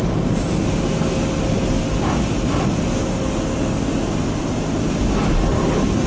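Automatic tunnel car wash heard from inside the car: a steady rush of water spray on the car and the hum of the wash machinery, growing louder near the end.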